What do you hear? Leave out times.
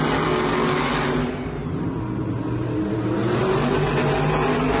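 Two monster trucks' supercharged V8 engines revving hard as they race around the track, the sound rising and falling in repeated surges.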